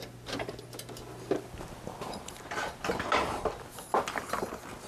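Irregular clicks and rattles of a power cord and its plug being handled and pushed into a power strip, with two sharper knocks in the second half.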